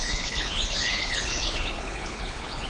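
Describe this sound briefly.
Small birds chirping and singing: many short, high notes in quick runs, with a few gliding whistles, over a steady outdoor background hiss.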